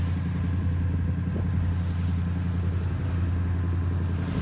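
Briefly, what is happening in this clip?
Power yacht's engines running with a steady low drone while the boat is underway.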